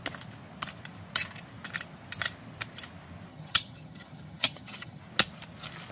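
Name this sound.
impacts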